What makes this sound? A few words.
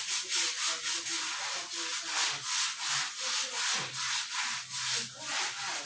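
scrub brush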